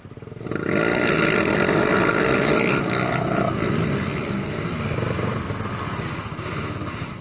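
Several quad ATV engines revving hard together at a race start line. The sound rises sharply about a second in, is loudest for a couple of seconds, then settles to a lower, steady running.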